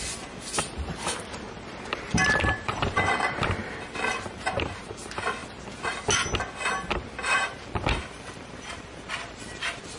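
Steel pipe with a round end plate being picked up and handled, giving scattered metallic clinks and knocks; the loudest knocks come about two and a half seconds in and again about eight seconds in.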